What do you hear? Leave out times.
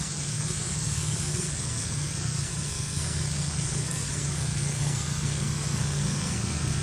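A steady low hum of an engine running, over a constant even hiss.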